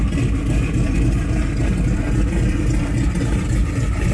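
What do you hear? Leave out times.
Republic P-47 Thunderbolt's Pratt & Whitney R-2800 eighteen-cylinder radial engine running steadily and loudly, warming up just after a cold start.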